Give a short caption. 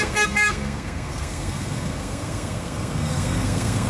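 Heavy diesel engines running at an earthmoving site.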